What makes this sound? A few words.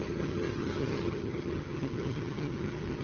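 freight train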